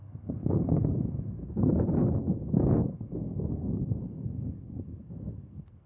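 Wind buffeting the microphone in irregular rumbling gusts, strongest in the first half and easing off toward the end.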